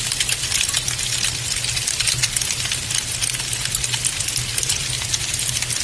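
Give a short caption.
Falling snow pattering: a dense, irregular run of fine, light ticks as grains of snow strike, with a low steady hum underneath.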